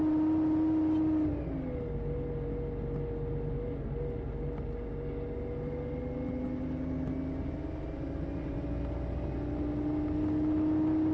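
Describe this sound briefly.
Detroit Diesel Series 50G natural-gas engine of a NABI 40-LFW transit bus, revved up while standing still.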